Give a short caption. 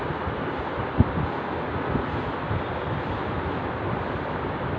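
Steady rushing background noise with a few faint knocks.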